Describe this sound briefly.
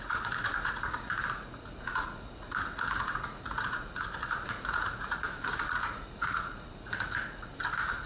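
Typing on a computer keyboard.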